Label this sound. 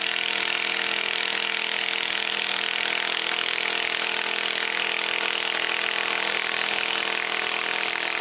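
tractor engine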